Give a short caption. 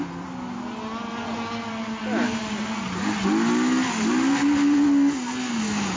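Honda Civic Type R's high-revving 1.6-litre VTEC four-cylinder engine driven hard, its pitch rising and falling again and again as the driver accelerates, lifts and brakes through tight corners, with tyre squeal.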